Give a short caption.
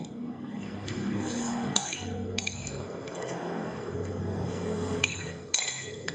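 A metal spoon scraping and clinking against a ceramic plate while noodles are eaten, with soft slurping.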